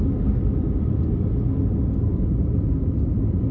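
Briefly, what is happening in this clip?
Cabin noise of an Airbus A320neo taking off and climbing out, heard from a window seat over the wing. The engines are at takeoff thrust and make a loud, steady rumble that does not let up.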